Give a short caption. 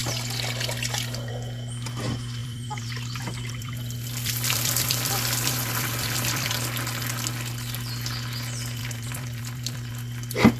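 Tap water running into a stainless steel bowl and splashing as oxtail pieces are rinsed by hand to wash off lemon.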